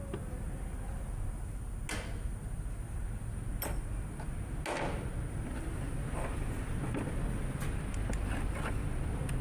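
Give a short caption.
Sharp metal clinks and knocks of hand tools and parts against a truck gearbox's bellhousing and shaft end.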